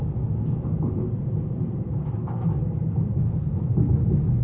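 Steady low rumble of a regional train, heard from inside the passenger carriage by the doors, with a few faint clicks and rattles.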